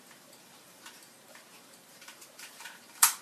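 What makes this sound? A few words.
lighter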